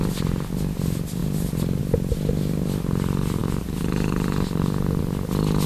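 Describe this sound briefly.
Blue-and-cream tortoiseshell cat purring steadily and loudly while being stroked, a continuous low, pulsing rumble.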